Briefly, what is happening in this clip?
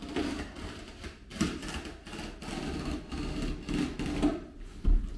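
Utility knife cutting the mesh edge off a sheet of Blanke Permat uncoupling mat on a plywood floor: an uneven run of short scraping slices, with a few sharper knocks.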